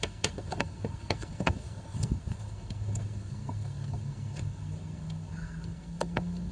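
Light plastic clicks and taps as hands fit hoses and connectors onto the top of a new fuel pump flange. Under them runs a low steady hum that rises in pitch in the second half and stops at the end.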